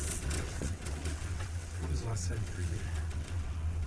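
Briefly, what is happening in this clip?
Gondola cabin riding along the haul rope, heard from inside: a steady low hum and rumble.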